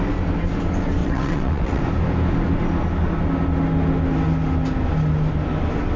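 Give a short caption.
Inside the cabin of a 2018 Nova Bus LFS city bus with a Cummins ISL-G natural-gas engine and ZF EcoLife automatic transmission, running along the road: a steady engine drone over road noise.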